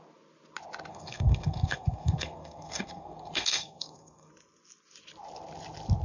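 Soft modelling clay rose being handled and squeezed between the fingers: soft thumps and crackly, tearing handling sounds, the loudest crackle about three seconds in.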